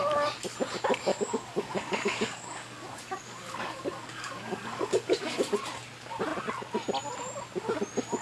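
Chickens clucking in short, quick repeated notes, fairly faint, with a few thin rising bird chirps.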